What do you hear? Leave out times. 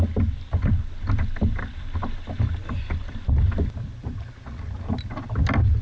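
Water lapping and knocking against a Malibu kayak's hull: irregular bumps and splashes over a low rumble.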